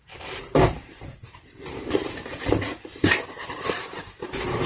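Cardboard boxes being handled and opened: a sharp knock less than a second in, then irregular rustling and scraping of cardboard with a few light taps.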